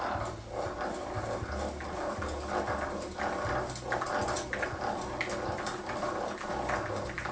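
Millers Falls No. 12 breast drill being hand-cranked in its low gear, its gears whirring while an 11/16-inch auger bit cuts its way into pine, a pulsing grind with many small clicks.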